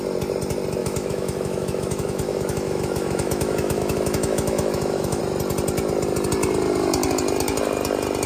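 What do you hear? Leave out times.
Big Husqvarna two-stroke chainsaw cutting into a trembesi trunk under load.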